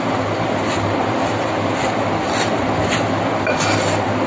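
Wooden spoon stirring and scraping a dry flour and semolina mix in a glass bowl: a soft, faint rubbing, with a light knock of the spoon against the bowl a little after three and a half seconds in.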